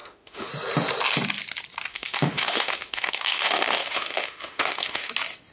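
Foil Yu-Gi-Oh booster pack wrapper crinkling and crackling as it is torn open and handled by hand, with a short louder rustle near the end.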